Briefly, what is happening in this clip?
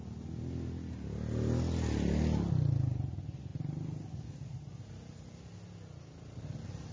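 Small motorcycle engines revving on a sandy dirt trail, the engine note rising and falling with the throttle.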